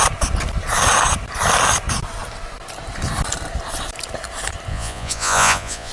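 Person slurping instant kimchi ramen noodles: a few loud sucking slurps in the first two seconds and another one near the end, with chewing and small utensil clicks between.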